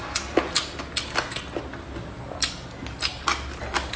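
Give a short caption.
Close-miked mukbang eating sounds: chewing of braised pig's trotter, with frequent sharp, irregular clicks of wooden chopsticks against the plate.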